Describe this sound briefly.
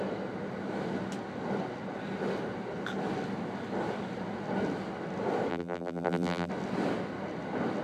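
Marine Liner electric train running at speed over the Seto-Ohashi Bridge's steel truss deck, heard from the front cab: a steady rumble of wheels on rail with a constant low hum and a scatter of clacks.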